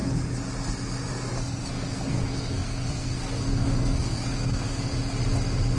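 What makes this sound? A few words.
vehicle engine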